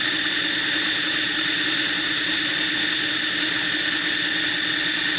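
Food processor motor running steadily, a constant whine, blending garlic, lemon juice and oil into toum garlic sauce.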